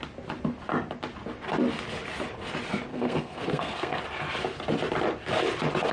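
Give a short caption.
Packaging being handled: scattered knocks and taps from a cardboard box and its inserts.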